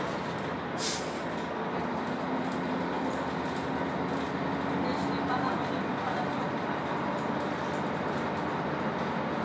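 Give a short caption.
Jelcz 120M city bus with a manual gearbox, heard from inside the passenger cabin under way: the diesel engine runs steadily over road and body rumble, its note climbing gradually as it pulls in gear.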